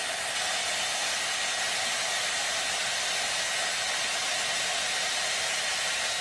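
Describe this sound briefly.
Hand-held hair dryer running at a steady pitch, a rushing blow with a thin motor whine.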